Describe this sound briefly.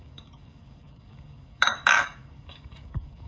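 Scattered short rustles and clicks of hands working over a foil-lined baking dish while toppings are sprinkled onto salmon.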